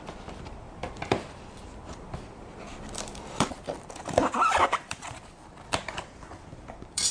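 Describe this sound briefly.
Cardboard shipping box being cut open and unpacked: blades scraping and slicing at the packing tape, flaps and packing rustling, and scattered knocks as the box and smaller boxes inside are handled.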